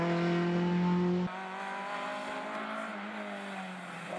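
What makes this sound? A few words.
rally car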